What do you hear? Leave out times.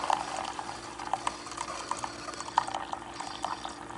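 Single-serve coffee maker dispensing a thin stream of coffee into a stainless-steel-lined tumbler, splashing and trickling over a low steady hum.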